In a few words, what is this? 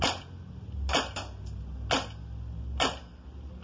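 air rifle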